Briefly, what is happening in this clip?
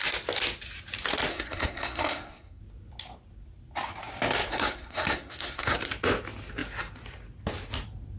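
Plastic clamshell VHS cases being handled and swapped: scattered rustling, scraping and clicking in several bursts with quiet gaps between them.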